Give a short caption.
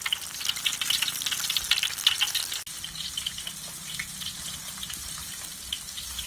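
Batter-coated banana pieces deep-frying in hot oil in a wok, crackling and sizzling.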